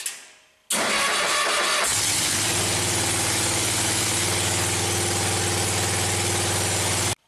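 A few light clicks, then the miniature tank's engine is cranked by its starter for about a second, catches and settles into a steady idle. It starts on a battery left standing for days after an ignition switch was replaced, so the battery has held its charge.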